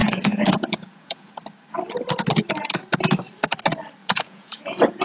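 Typing on a computer keyboard: quick, irregular keystroke clicks in runs with short pauses as a line of text is typed.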